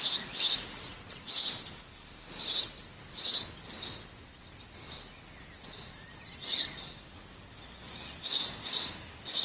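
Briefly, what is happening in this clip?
A small bird chirping in short, high notes, often in pairs and at irregular intervals, over faint background noise.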